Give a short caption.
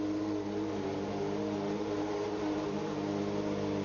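1995 Ferrari 412 T2 Formula 1 car's 3.0-litre V12 idling steadily.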